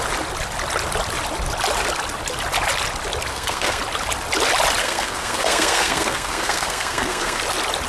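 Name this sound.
water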